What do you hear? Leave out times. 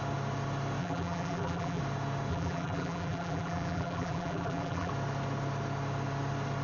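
Gehl 100 grinder-mixer running off a John Deere tractor, grinding grain for cattle feed: a loud, steady machine hum with a constant tone that never changes.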